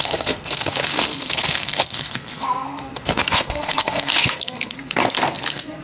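Sealed trading-card pack being crinkled and torn open by hand: a dense, irregular crackling of the wrapper.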